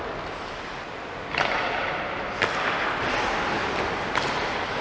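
Ice hockey play: three sharp clacks of stick and puck, the loudest about one and a half seconds in, over steady rink noise.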